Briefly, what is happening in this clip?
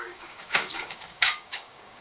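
A dozen or so irregular sharp clicks and taps of hard plastic and metal parts being handled on a laptop's open underside, as a 2.5-inch hard drive is worked out of its drive bay.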